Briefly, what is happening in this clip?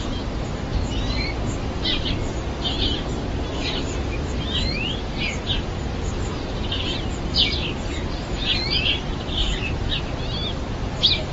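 Small birds chirping continually, many short chirps and quick whistled glides overlapping, over a faint low rumble.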